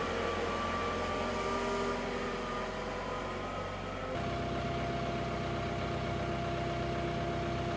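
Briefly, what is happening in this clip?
John Deere compact utility tractor's diesel engine running steadily.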